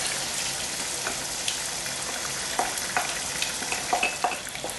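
Chicken and tomato frying faintly in a pan as a yogurt sauce is poured in, with a spatula scraping the glass bowl and tapping the pan in light, scattered ticks during the second half.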